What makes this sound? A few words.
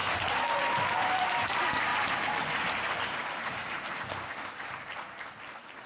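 audience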